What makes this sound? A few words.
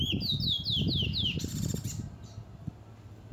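bird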